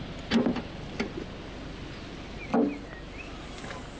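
BMW 1 Series tailgate opened by pressing the BMW roundel, which is the boot release. The latch gives a sharp click about half a second in and a lighter click a little after one second, then there is a louder clunk near three seconds as the tailgate lifts open.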